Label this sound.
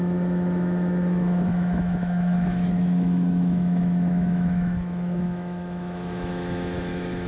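boat motor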